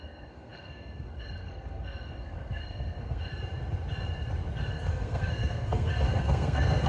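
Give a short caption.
MBTA commuter rail train passing at speed: the wheels running on the rails build from faint to loud as the coaches go by.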